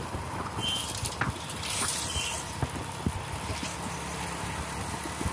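Motorised two-wheeler riding along a road: engine running with road and wind noise on a hand-held phone's microphone. Scattered short knocks and clicks come through it.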